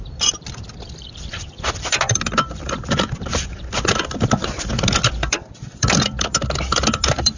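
Irregular light clicks, taps and scrapes of metal hand tools and bolt hardware being worked on a car's rear suspension.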